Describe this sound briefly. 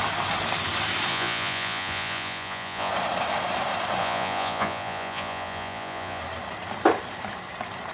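Food sizzling in hot oil in a pan, slowly fading, with a few light clicks.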